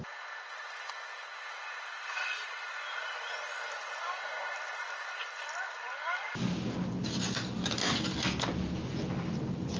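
A pen writing on a sticky-note pad, faint. About seven seconds in come a few sharp clicks and taps, the loudest about a second later, as the pen and the note are handled.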